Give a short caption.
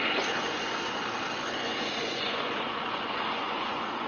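Rolloff truck's diesel engine working hard under load with a high turbo whistle, its drive wheels spinning in soft pasture ground.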